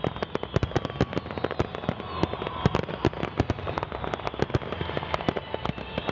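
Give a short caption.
Fireworks display: a rapid, continuous run of sharp bangs from bursting shells over a crackling hiss.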